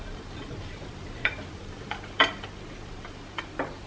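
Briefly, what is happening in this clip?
A few faint, scattered clicks and taps of a plastic rice paddle against a ceramic bowl and plate as cooked rice is scooped out, over near silence.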